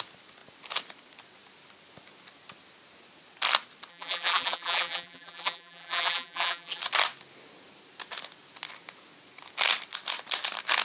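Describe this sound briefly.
Plastic C4Y 3x3x5 cuboid puzzle turned rapidly by hand: quick runs of clicking and clacking layer turns.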